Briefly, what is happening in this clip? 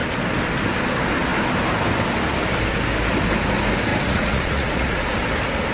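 Plaza fountain with several water jets splashing steadily into its stone basin, an even rush of falling water.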